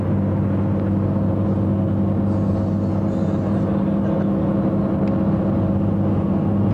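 A road vehicle's engine running at a steady cruise with tyre and road noise, heard from inside the moving vehicle; the engine's pitch shifts slightly near the end.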